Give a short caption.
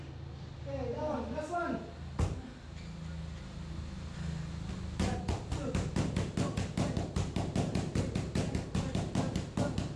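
Boxing gloves striking focus mitts.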